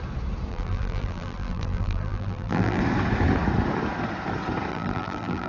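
GMC Yukon driving slowly, heard inside the cabin as a steady low engine and road rumble. About two and a half seconds in, it cuts to a louder, steady rushing noise of a vehicle moving over a concrete road, heard in the open air.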